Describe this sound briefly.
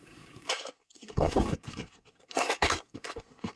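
Small metal hardware, T-slot nuts and screws, clinking and rattling as it is picked through in a plastic parts box.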